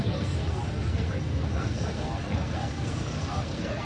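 Wind buffeting the microphone with a steady low rumble, under faint distant voices calling out across the field.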